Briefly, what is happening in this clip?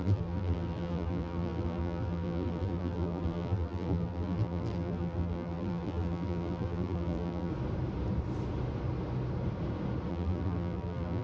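Steady road noise of a car cruising at highway speed, heard from inside the cabin.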